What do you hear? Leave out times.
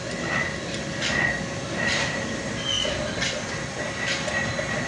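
Steel rollers clicking and clinking against the brass cage and steel rings as they are pressed one by one into a large double-row spherical roller bearing, irregular metal taps over a steady background hum.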